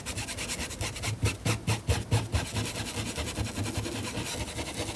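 Paintbrush scrubbing paint into fabric stretched on a board: quick, faint scratchy strokes of the bristles over the cloth, several a second, thinning out in the second half.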